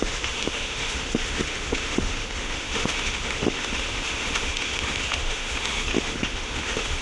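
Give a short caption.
GT Avalanche mountain bike rolling over a dirt trail: a steady rumble and hiss of the tyres on the ground, broken by irregular clicks and rattles from the bike over the rough surface.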